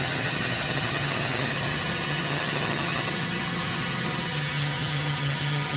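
Heavily distorted, effects-processed audio: a loud, continuous buzzing drone with a steady low hum running under it.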